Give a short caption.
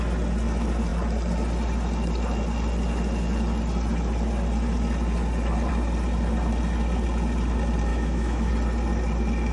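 Hydroponic watering pump running with a steady low hum, water flowing into the microgreen trays as the automated irrigation cycle starts up.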